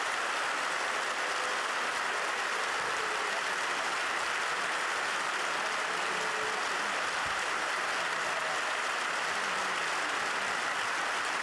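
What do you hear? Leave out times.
A packed hall of parliamentarians applauding in a standing ovation: dense, steady clapping without a break.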